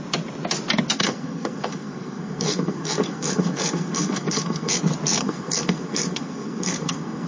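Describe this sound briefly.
Socket ratchet clicking in short quick runs as the bottom swingarm bolt of an ATV's chain adjuster is snugged tight.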